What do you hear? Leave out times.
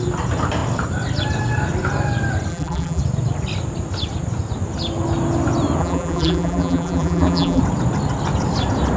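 Grass finch nestlings begging at the nest while the adult tends them.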